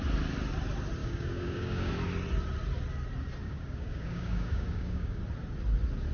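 Busy street noise at a night market: a heavy, uneven low rumble with a fainter background haze above it.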